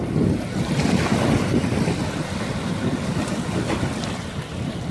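Wind buffeting the microphone over small waves lapping and washing among rocks in shallow water, with a louder wash of water about a second in.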